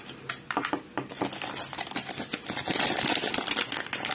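Clear plastic bag crinkling as hands handle it together with a small plastic magic-trick box, with scattered light plastic clicks. The crackling gets busier about halfway through.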